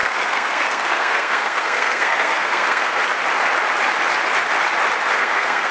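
Audience applauding steadily in a hall, a dense even clapping that holds at the same level throughout.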